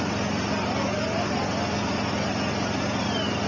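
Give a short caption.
Fire apparatus engines running steadily at a fire scene, a constant low hum under a bed of noise, with voices of the crews calling out.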